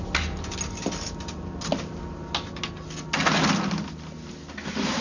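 Keys jingling and a door latch clicking as someone lets herself into a house, then two louder bursts of rustling and knocking as things on a desk are handled, over a low steady hum.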